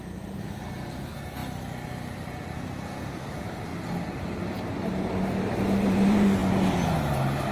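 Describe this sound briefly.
Street traffic noise.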